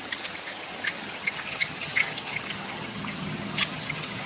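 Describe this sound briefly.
Kitten licking and chewing creamy cat treat from a squeeze tube: faint, scattered small clicks and smacks.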